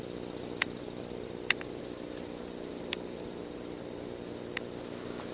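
A steady low hum made of several held tones, with a few faint clicks scattered through it.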